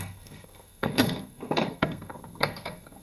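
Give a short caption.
Freshly cast lead balls, still joined on their sprues, handled and set down on a wooden workbench: a string of irregular sharp knocks and clinks.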